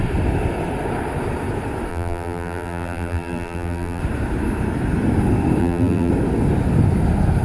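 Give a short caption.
Airbus A320-family airliner's CFM56 jet engines at takeoff thrust.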